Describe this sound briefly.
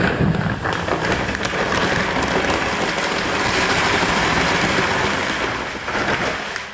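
Dry ready-mixed sand-cement mortar pouring out of a bag into a mixing tub.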